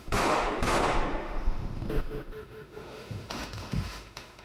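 Two loud sudden crashing booms about half a second apart, each dying away over a second or so. Near the end, a plastic snack bag crinkles as it is grabbed.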